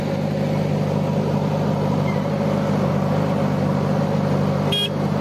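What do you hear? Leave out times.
JCB 3DX backhoe loader's diesel engine running steadily.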